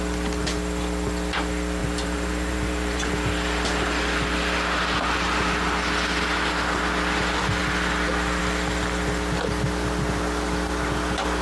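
Rasping scrape of Peel Away paint-remover paper and softened paint being peeled and scraped off wooden siding, strongest from about three and a half to seven and a half seconds in, with scattered light clicks. A steady electrical hum runs under it.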